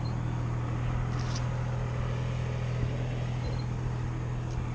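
A steady low engine hum with an even wash of outdoor background noise.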